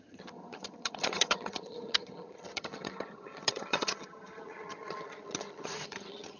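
Paper rustling and crinkling, with many quick crackles and taps, as a large folded paper poster is handled and unfolded. It starts about half a second in and keeps on unevenly until near the end.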